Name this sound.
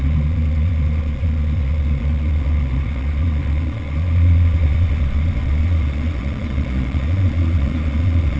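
aircraft engine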